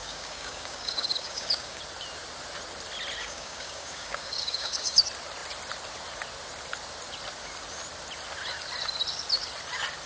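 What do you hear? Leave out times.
Lion cub lapping water.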